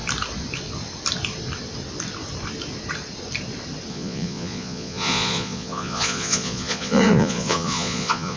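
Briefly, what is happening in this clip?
A person chewing a bite of a crispy rice marshmallow bar, with faint, irregular small crunches of the puffed rice throughout.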